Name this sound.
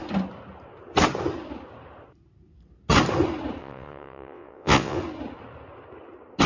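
shotgun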